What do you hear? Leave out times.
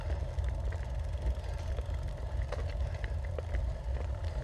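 Wind rumbling on the microphone, with steady tyre and road noise, from a road bike riding at speed on tarmac.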